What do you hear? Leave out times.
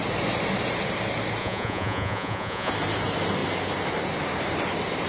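Wind and sea wash with a steady low engine hum underneath.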